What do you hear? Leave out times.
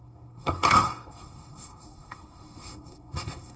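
Stainless steel bench scraper cutting through bagel dough and knocking against a bamboo cutting board: a few sharp knocks.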